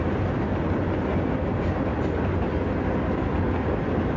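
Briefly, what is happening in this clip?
Steel wheels of a long string of freight cars, open-top hoppers, rolling steadily past on the rails: a constant noise with a faint steady tone running through it.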